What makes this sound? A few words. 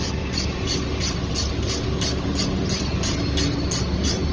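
ratchet wrench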